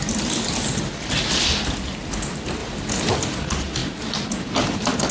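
Irregular clicks of typing on a computer keyboard as terminal commands are entered, with a short hiss about one and a half seconds in.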